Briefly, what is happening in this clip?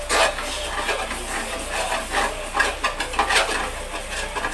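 Metal spatula stirring and scraping through taro leaves in coconut milk in a metal wok: irregular scraping strokes, a few of them sharper and louder.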